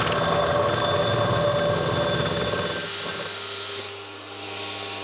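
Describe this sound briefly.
Milling machine's gear cutter cutting a tooth into a gear blank on a dividing head.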